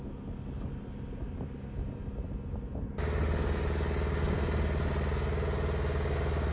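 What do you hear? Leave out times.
Engine running steadily with a low hum.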